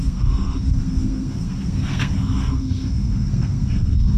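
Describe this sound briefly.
Domestic cat purring in a low, steady rumble, with faint short higher sounds here and there.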